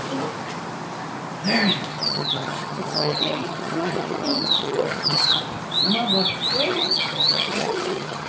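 A small bird peeping: short high chirps that each fall in pitch, a few spaced about a second apart, then a quick run of about five near the end.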